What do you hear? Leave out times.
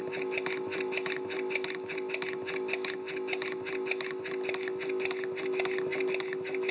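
Two-cylinder V-type steam engine of a 5-inch gauge Heisler model running fast on compressed air at about 8 psi, with rapid, even exhaust beats and clicking of the valve gear. A small spray compressor hums steadily underneath.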